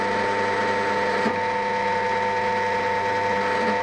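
Axminster Trade ATDP13B bench pillar drill running unloaded: a steady, really loud hum with a clear whining tone over it. The noise comes from the pulley cover, which the owner counts as a fault of this drill along with its vibration.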